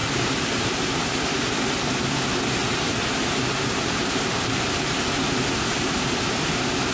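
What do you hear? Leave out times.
Steady rushing noise with no pitch.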